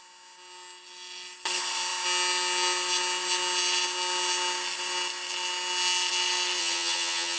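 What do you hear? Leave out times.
TIG welding arc on a Daewoo Lanos 1.5 aluminium cylinder head, welding up heat cracks in a combustion chamber: a steady buzzing hiss.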